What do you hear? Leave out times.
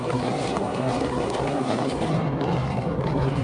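Yamaha jet ski under way at a steady speed: the engine's low drone holds an even pitch, heavily buffeted by wind on the microphone, with water rushing along the hull.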